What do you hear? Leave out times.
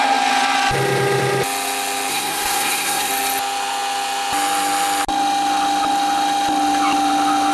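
Metal lathe running while its tools face, centre-drill and turn a metal workpiece: a steady machine whine under the cutting noise, changing abruptly several times.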